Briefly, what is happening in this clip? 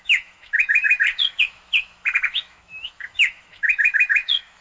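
Small bird chirping.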